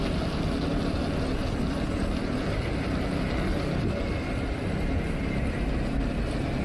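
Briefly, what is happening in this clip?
Wind buffeting the microphone and tyre rumble from a bicycle being ridden, a steady low rumbling noise with no distinct events.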